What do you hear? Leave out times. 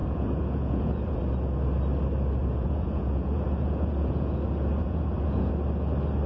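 Steady low rumble of a car's engine and tyres on the road, heard from inside the cabin while driving along a highway.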